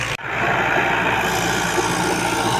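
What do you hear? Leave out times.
New Holland tractor's diesel engine running steadily under load as it pulls a laser land leveler through loose soil.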